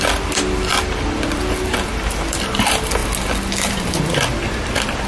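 Scattered small crackles and clicks as a grilled frog is torn apart with the fingers, along with quiet chewing.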